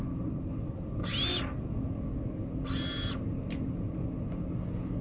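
A single small brushless drone motor spinning steadily with a low whir, the only one of four running: the Eachine Minicube 10A 4-in-1 ESC is defective and drives just one motor. Two brief hissing noises come about a second and three seconds in.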